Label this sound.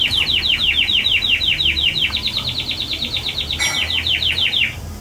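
canary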